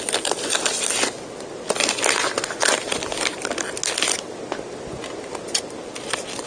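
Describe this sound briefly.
Clear plastic CD packaging crinkling and crackling as it is worked and torn at by hand to get it open.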